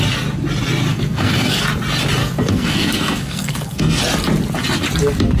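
Long wooden paddle stirring a large metal pot of boiling brinjal-and-potato curry, the liquid sloshing in regular strokes about every one and a half seconds, with a few sharp knocks. It is stirred to keep the curry from settling and sticking at the bottom.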